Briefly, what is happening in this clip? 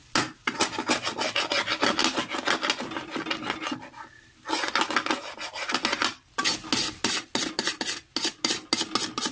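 Metal ladle scraping and stirring in a steel wok of frying chicken and potatoes, loosening the browned chicken skin stuck to the pan after a splash of water.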